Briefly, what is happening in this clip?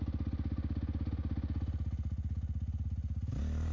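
Honda CRF450X single-cylinder four-stroke engine running at low, steady revs.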